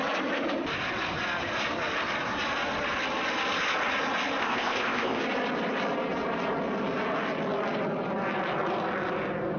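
Dassault Alpha Jet's twin turbofan engines running at high power as it flies a display. It is a steady, loud jet noise with several whining tones that shift slightly in pitch as it manoeuvres.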